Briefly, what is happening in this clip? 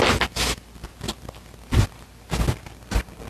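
Irregular knocks, thumps and clatter as someone moves around and pulls a chair up close in front of the phone.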